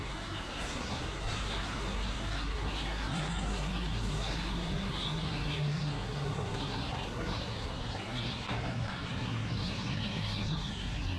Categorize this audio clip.
Soundscapes > Urban